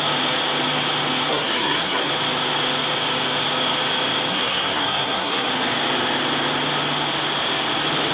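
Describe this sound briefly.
Steady, loud mechanical drone with a constant high whine and low hum, from running forge-shop machinery; no distinct hammer blows.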